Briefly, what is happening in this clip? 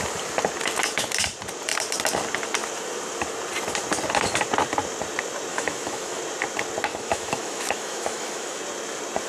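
Irregular light clicks and ticks from hands and equipment being handled.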